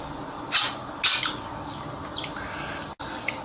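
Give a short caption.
Talking budgerigar repeating the Turkish tongue twister 'Karga karga gak dedi, çık şu dala bak dedi' in its high budgie voice.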